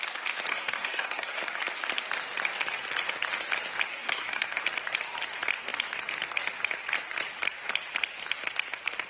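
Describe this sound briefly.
Audience applauding.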